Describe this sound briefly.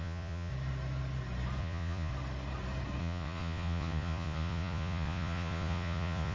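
Diesel engine of heavy earthmoving machinery running steadily.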